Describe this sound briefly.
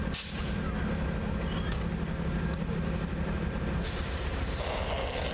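Diesel passenger locomotive idling with a steady low drone.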